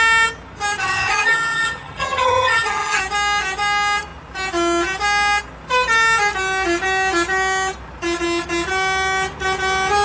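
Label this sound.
truck horn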